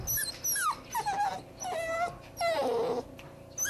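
Puppy whining and yipping: a string of short high calls that fall in pitch, with two longer whines about two and three seconds in.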